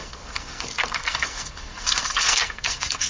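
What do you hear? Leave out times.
Paper rustling and crinkling with a few short knocks, as things are picked up and handled.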